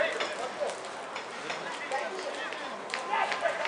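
Voices calling and shouting on a football pitch, heard from a distance, with a few short sharp knocks among them.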